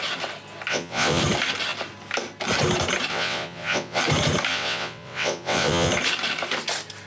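Recoil pull-starter of a 1980s Suzuki DT-25 two-stroke outboard pulled five times, about a second and a half apart, cranking the dry engine over for a compression test on the top cylinder.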